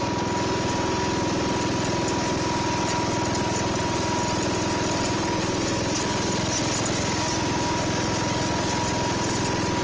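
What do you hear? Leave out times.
Craftsman riding lawn mower engine running steadily as it is driven, loud and close, with a constant high whine over the engine.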